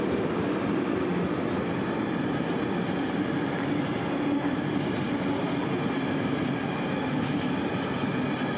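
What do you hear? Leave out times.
Freight wagons of a container train rolling past on the rails with a steady ringing whine and occasional clicks over rail joints.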